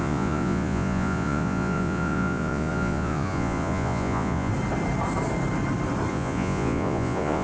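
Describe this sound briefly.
Regional train running, heard from inside the passenger car.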